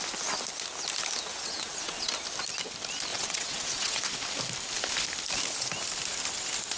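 Dry cocklebur stalks and burs rustling and crackling against a dog's fur as it pushes through them, with many irregular sharp snaps and clicks.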